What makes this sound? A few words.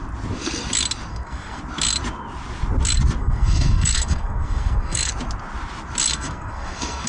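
ratchet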